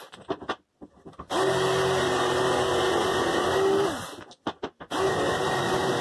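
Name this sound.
jigsaw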